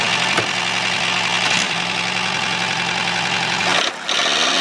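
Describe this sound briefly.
Homemade model mini tractor running steadily.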